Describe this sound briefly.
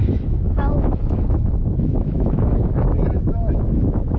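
Strong wind buffeting the microphone, a steady low rumble.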